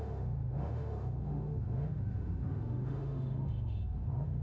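Motorcycle engine running at low speed as the bike rolls along, its pitch rising and then falling once about halfway through.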